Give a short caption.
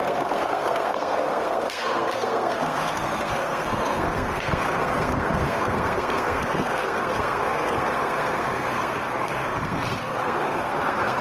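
Skateboard wheels rolling over smooth concrete and tile, a steady rumbling roll broken by a few sharp clacks of the board popping and landing.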